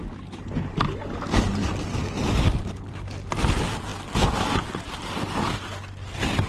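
Paddle blades dipping and pulling through canal water from an inflatable kayak, a swishing splash about every second.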